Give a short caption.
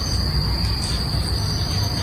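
A faint steady high-pitched whine over a low hum.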